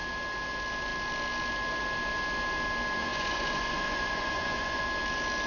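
A small motor giving a steady whir with two constant high whining tones.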